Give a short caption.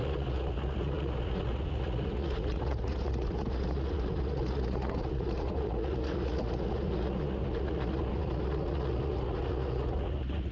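Steady loud wind noise buffeting the microphone of a mountain bike riding at speed along a trail, mixed with the rush of the tyres over the ground.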